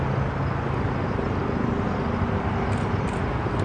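Freight train of covered hopper cars rolling past, a steady rumble with a few faint ticks about two and a half seconds in.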